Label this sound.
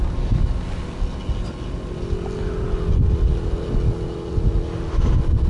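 wind noise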